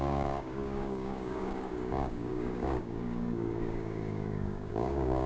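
Honda CG 160 Titan's single-cylinder four-stroke engine running under way. The note drops about half a second in, gives two brief rises in pitch midway, and picks up again near the end.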